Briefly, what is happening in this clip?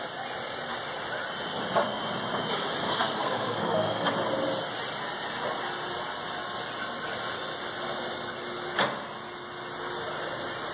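Steady running-machinery noise with a couple of sharp clicks.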